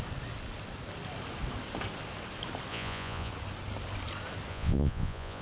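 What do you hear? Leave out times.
Wind buffeting the microphone over steady surf, with a few low thumps.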